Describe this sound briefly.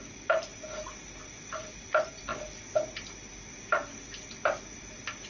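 Wooden spatula knocking and scraping against a granite-coated pot as whole spices are stirred in hot oil.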